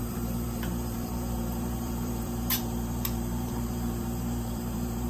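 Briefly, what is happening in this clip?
Steady hum of a rolled-ice-cream cold-plate machine running.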